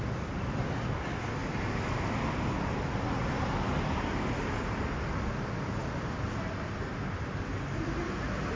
Les Halles de Schaerbeek, Rue Royale-Sainte-Marie, Schaerbeek, Belgique - Road ambience
Lot of cars, busses.
Tech Note : Ambeo Smart Headset binaural → iPhone, listen with headphones.
Région de Bruxelles-Capitale - Brussels Hoofdstedelijk Gewest, België / Belgique / Belgien